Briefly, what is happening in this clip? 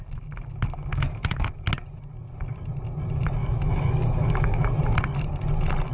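Wind buffeting and road rumble on the microphone of a camera mounted on a moving electric mountain bike, broken by many sharp clicks and knocks as the bike rattles over bumps in the street.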